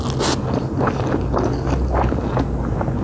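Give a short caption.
A person slurping up a mouthful of stir-fried instant noodles and chewing with wet smacking.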